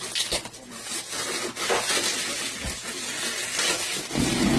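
Plastic crinkling and rustling as a trading card is slid into a soft penny sleeve and a rigid plastic top loader by gloved hands, with a few sharp plastic clicks.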